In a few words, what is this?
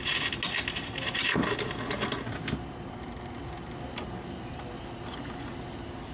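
record changer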